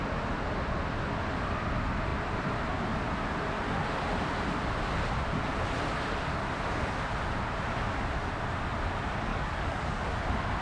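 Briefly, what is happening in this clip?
Steady rush of water under a raft tube sliding down an enclosed tube water slide, heard from the rider's camera.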